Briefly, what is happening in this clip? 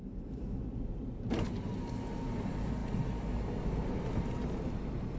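Car running and rolling slowly, heard from inside the cabin as a steady low rumble.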